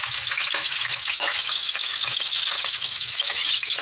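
Garlic cloves sizzling in hot cooking oil in a metal wok: a steady hiss, with short scrapes and clinks from a metal ladle stirring them against the pan.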